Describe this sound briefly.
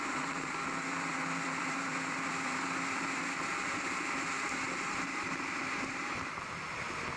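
Snowmobile engine running under way.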